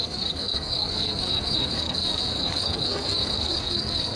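Insect chirping, cricket-like: a steady, quick run of high-pitched chirps, about five a second, over faint field ambience.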